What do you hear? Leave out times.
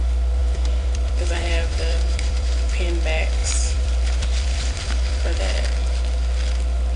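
Handmade fabric flowers being handled and turned close to the microphone, giving soft crackling and rustling, over a loud steady low hum.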